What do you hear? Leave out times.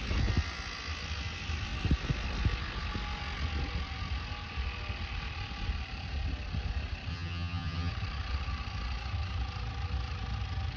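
Steady, muffled rumble of a bike ride heard from inside a fanny pack, with a few short knocks from jostling along the way.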